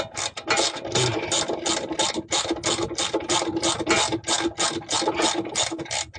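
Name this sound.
ratchet wrench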